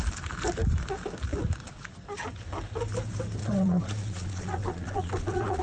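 Backyard hens clucking in short low calls, with small scratching clicks and a single low thump about half a second in. A steady low hum sets in about halfway through.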